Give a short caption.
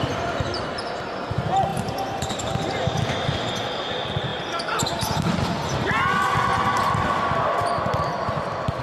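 Indoor volleyball play: repeated thuds of the ball being struck and bouncing on the court, with sneaker footfalls and players' voices calling out.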